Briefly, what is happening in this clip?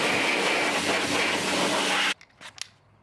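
Pressure washer spraying water onto a brake rotor and caliper: a loud steady hiss of the jet with a steady hum beneath.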